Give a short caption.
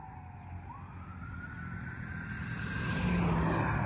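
Emergency vehicle siren on a wail.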